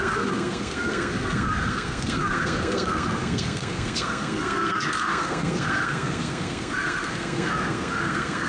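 A chorus of short animal calls, several a second and overlapping, over a low murmur.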